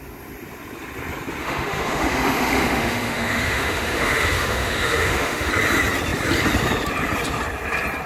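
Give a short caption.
Amtrak Pacific Surfliner passenger train approaching and passing close by.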